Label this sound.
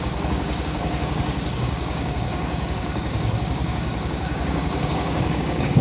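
bandsaw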